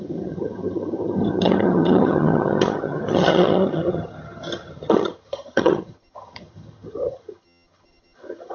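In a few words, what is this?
circuit board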